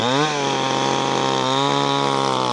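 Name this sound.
chainsaw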